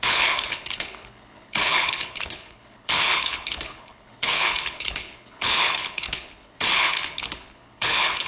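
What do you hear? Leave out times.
FX Impact PCP air rifle firing shot strings.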